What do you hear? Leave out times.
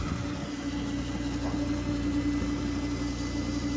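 DeWalt cordless drill driving a tin-cutter attachment, running steadily with a constant whine as it shears through a corrugated metal roofing panel.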